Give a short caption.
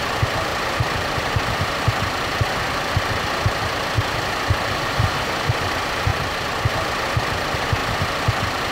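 Fire-service vehicles' engines idling in the street.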